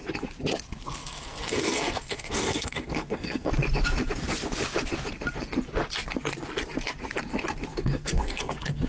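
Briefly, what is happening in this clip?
Close-miked eating sounds.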